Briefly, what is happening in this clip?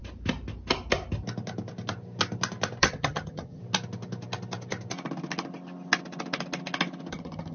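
Metal fork tines pricking rows of holes into kinetic sand: a quick, irregular series of soft crisp clicks and crunches, over a faint steady low hum.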